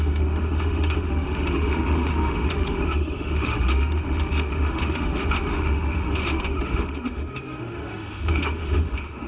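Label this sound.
off-road vehicle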